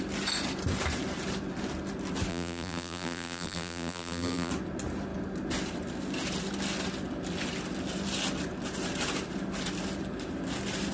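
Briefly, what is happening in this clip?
Packaging being handled: rustling, crinkling and small clicks and knocks as the box and wrapped parts are moved about.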